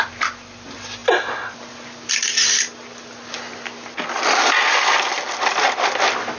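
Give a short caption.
Household handling noises.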